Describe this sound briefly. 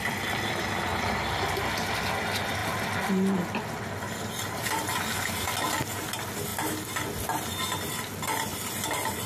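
Honey with chopped ginger, garlic and green chilli bubbling and sizzling in hot oil in a stainless steel kadai, stirred and scraped with a long metal spatula.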